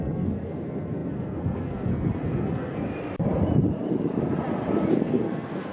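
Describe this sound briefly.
A B&M hyper coaster train running along its steel track, a loud steady rushing noise mixed with wind on the microphone.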